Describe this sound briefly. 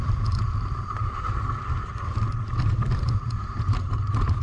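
Mountain bike ridden at race pace: a steady rush of wind on the microphone and tyre and trail noise.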